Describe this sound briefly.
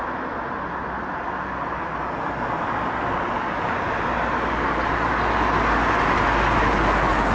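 A single road vehicle passes close by.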